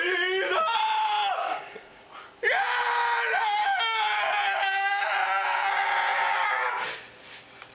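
A man screaming at the top of his voice: a short scream, then after a brief pause a long one of about four seconds, held on one high note that sinks slightly before it stops.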